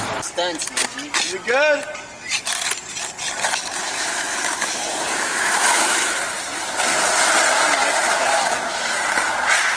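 Skateboard wheels rolling fast down a steep asphalt street: a steady rolling rush from about three and a half seconds in until nearly the end. Brief voices and laughter come at the start, around one and a half seconds in, and near the end.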